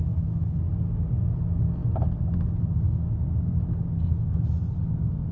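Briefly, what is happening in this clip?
Steady low rumble of a car's engine and road noise, heard from inside the car's cabin.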